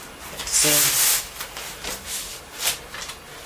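Hard breathing of a man doing crunches, with a loud breath out about half a second in and shorter breath sounds later.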